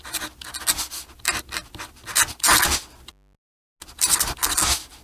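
A fountain pen nib writing on paper: a run of short, faint scratchy strokes with brief pauses between them, the loudest strokes about two and a half seconds in and again about four and a half seconds in.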